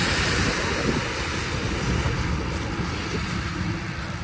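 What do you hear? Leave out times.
Riese & Müller Load 75 cargo bike being ridden over a snowy path: steady wind buffeting on the microphone and tyre rolling noise, with traffic noise from the road alongside.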